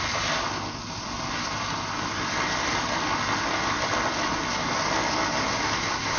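Handheld milk frother whirring steadily as its whisk spins in warm milk, frothing it into foam. The whir dips briefly about half a second in and again near the end.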